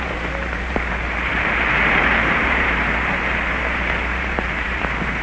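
Steady hiss and low hum of an early film soundtrack, with a few faint clicks; the hiss swells slightly around the middle and then settles.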